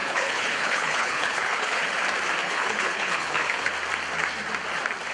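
Audience applauding steadily: many hands clapping at once in a large hall.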